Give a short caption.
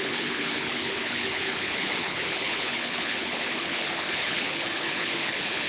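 Factory processing line for foil snack sachets running: a steady, loud rushing hiss of conveyors, motors and air, with a faint machine hum underneath and no breaks.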